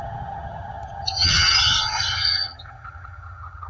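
Low steady rumble, with one short raspy, breathy sound like a wheeze or sigh about one and a half seconds in.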